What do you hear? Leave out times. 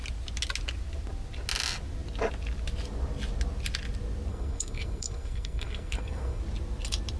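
Small irregular clicks and taps of plastic 12-volt socket splitters, wires and a multitool being handled on a stone countertop.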